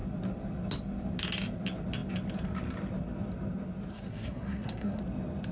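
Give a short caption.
Hand hammer striking a red-hot 6 mm steel rod on the anvil.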